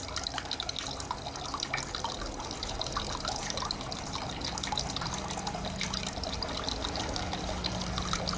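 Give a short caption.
Water trickling and dripping, with many small irregular drips over a steady low rumble.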